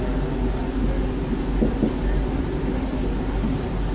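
Dry-erase marker writing on a whiteboard: faint, short scratchy strokes, with a small tick about two seconds in, over a steady low hum.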